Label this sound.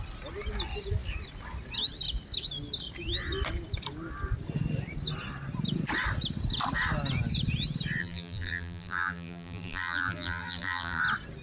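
crow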